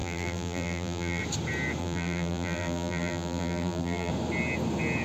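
JCB backhoe loader's reversing alarm beeping about twice a second over the steady running of its diesel engine, the warning that the machine is backing up.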